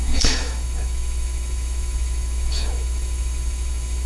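A single sharp click about half a second in, then a low steady hum.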